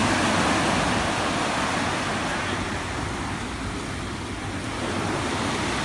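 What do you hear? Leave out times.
Surf breaking and washing up over a black sand beach, an even rushing noise.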